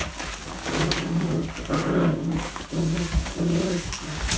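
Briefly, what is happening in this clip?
Seven-week-old puppies playing rough.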